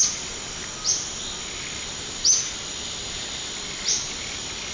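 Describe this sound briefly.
Forest ambience: a steady, high insect drone.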